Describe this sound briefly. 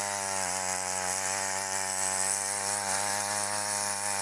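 Mini weeder's small petrol engine running steadily under load while its rotary tines churn through soil, the pitch wavering slightly as the load changes.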